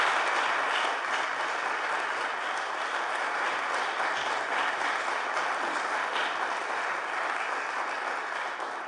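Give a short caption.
Concert hall audience applauding.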